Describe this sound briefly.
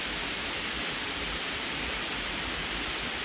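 Water pouring steadily over a sloped concrete dam spillway into the pool below: an even, unbroken rush.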